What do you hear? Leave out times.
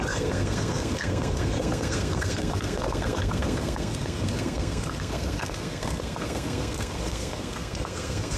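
Two dogs eating from a wooden bowl: wet chewing, smacking and licking, with many short clicks.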